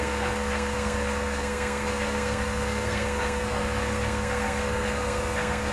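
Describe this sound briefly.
Steady electrical hum and hiss from the recording chain, with several constant tones and no other events: room tone while the screen is idle.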